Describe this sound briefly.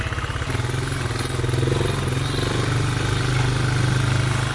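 Motorbike engine running while being ridden, its note swelling and easing off several times as the throttle changes.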